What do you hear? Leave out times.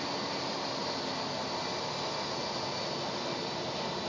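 Airbus A320 jet engines at taxi idle.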